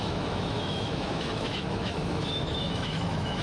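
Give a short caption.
Three-piston HTP pressure-washer pump, belt-driven by a single-phase electric motor, running steadily under load while its high-pressure water jet hits a motorbike. Brief high whistling tones come and go over the even noise while a hand sets the pump's pressure-regulating valve.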